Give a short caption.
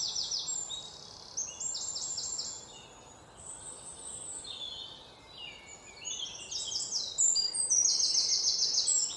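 Birds singing in bouts of rapid, high-pitched chirping trills.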